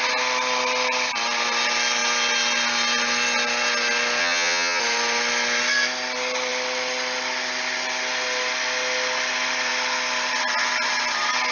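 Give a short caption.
Portable swing-blade sawmill's 13 hp engine running steadily at working speed while its circular blade saws along a log, the note shifting slightly a few times as the cutting load changes.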